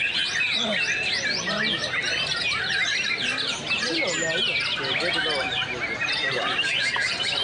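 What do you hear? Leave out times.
Many caged white-rumped shamas (murai batu) singing at once, a dense, unbroken mass of overlapping whistles, chirps and rapid trills.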